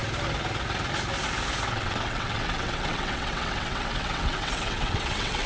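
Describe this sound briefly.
TMT dump truck's diesel engine running steadily while its tipper bed is raised to tip out a load of sand.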